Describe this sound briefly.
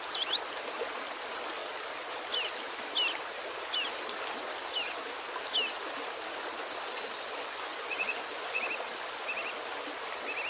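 Steady rushing of running water, like a stream, with short bird chirps now and then, a few of them in quick bunches.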